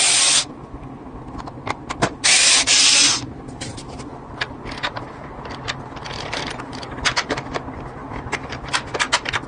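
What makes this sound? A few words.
air blower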